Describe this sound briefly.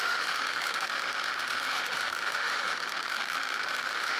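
In-car sound of a 360 winged sprint car's V8 running hard at racing speed, loud and continuous.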